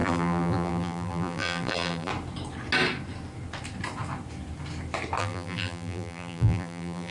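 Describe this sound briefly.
Cutlery clinking and scraping on plates during a meal.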